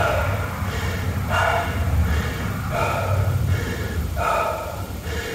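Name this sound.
breathing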